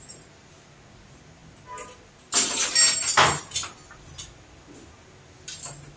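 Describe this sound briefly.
Small metal and plastic parts being handled: a few clicks.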